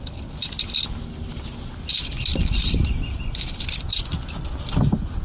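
Metal clinking and jangling of a three-jaw adjustable oil filter wrench being handled, in short clusters of light, sharp clicks with a few duller knocks.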